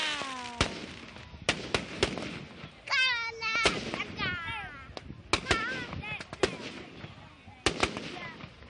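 Aerial fireworks bursting overhead: a dozen or more sharp bangs, irregularly spaced, with the loudest right at the start. High-pitched voices cry out twice, partway through and again near the end.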